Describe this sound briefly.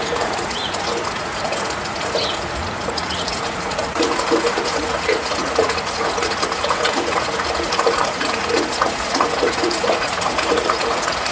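Steady rain on a wet tiled roof, with many small drips and water trickling from the gutter.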